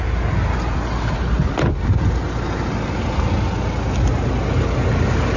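A sharp knock about a second in, quickly followed by a softer one, over a steady low rumble.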